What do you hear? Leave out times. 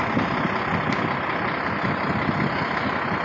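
Steady drone of an idling vehicle engine.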